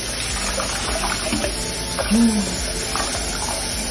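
Kitchen faucet running steadily, its stream splashing over a tumbler and straw being rinsed in the sink.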